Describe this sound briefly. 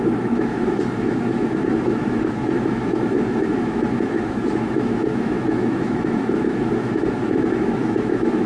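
Fireworks display played through a television speaker: a dense, muffled rumble of blurred bangs and crackle with no single shot standing out.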